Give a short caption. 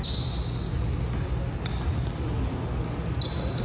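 Basketball bouncing on a hardwood gym floor during play.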